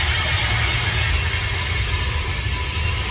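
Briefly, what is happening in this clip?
Coal cars of a long freight train rolling past: a steady low rumble of steel wheels on rail, with high-pitched wheel squeals coming and going.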